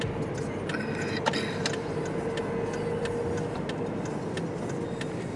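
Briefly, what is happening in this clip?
A car heard from inside the cabin.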